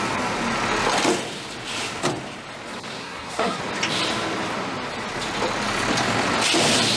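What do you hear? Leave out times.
McNeilus front-loader garbage truck's engine and hydraulic lift arms running as the forks raise a dumpster over the cab and tip it into the hopper.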